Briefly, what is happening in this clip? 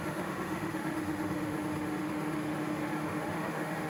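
XY-OQ-7000K high-speed two-deck, two-colour napkin paper making machine running steadily: a continuous mechanical hum with one strong low tone.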